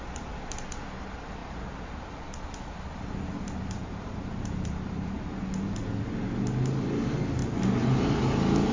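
The small rubber tail button of an Astrolux K1 keychain flashlight clicking, mostly in quick double clicks about once a second, as it is pressed through its modes. Under the clicks, a low droning hum grows louder from about halfway in.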